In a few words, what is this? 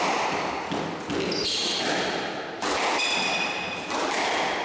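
squash ball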